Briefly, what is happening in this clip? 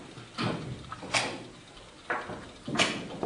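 Blitz chess play.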